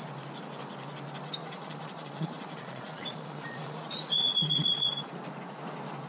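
Outdoor field sound of a sheep pasture: a small bird gives a few scattered chirps, then a brief burst of high chirps with a short steady whistle about three and a half seconds in, over a faint steady low background.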